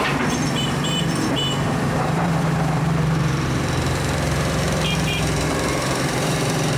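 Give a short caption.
Diesel engine of a Doosan Solar130W-V wheeled excavator running steadily under load while it swings, dumps and digs sand, with occasional knocks and clanks of the bucket.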